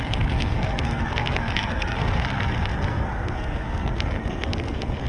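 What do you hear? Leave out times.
Steady wind rush buffeting an action camera's microphone while riding a bicycle on the road. Passing traffic breaks through it.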